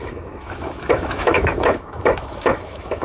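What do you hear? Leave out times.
Hammer driving nails into thin wooden roof boards.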